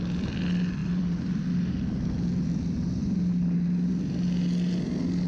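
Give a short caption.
Yamaha GP1800R personal watercraft's 1.8-litre four-cylinder four-stroke engine running at speed.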